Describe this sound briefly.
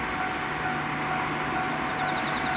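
Japanese railway level-crossing warning alarm ringing steadily, the signal that a train is approaching.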